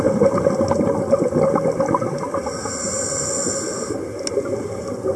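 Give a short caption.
Scuba regulator breathing heard underwater.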